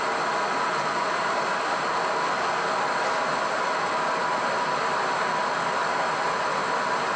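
Bernzomatic BZ8250HT air-fuel hand torch on a MAPP-gas cylinder, burning at full gas into a small furnace: a loud, steady, even rush of flame noise with no change in level.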